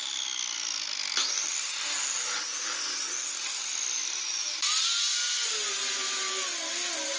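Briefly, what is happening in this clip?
Miter saw making a series of cuts through wooden boards, its motor whine rising as the blade spins up and falling as it coasts down after each cut.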